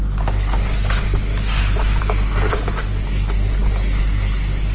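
Felt whiteboard duster being wiped hard across a whiteboard: a scratchy rubbing hiss broken by quick strokes and light knocks.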